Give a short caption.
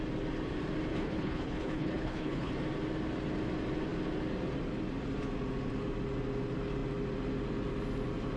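Mahindra 2665 tractor's diesel engine running steadily under load while driving a snowblower, heard from inside the cab, with a steady tone over the engine note.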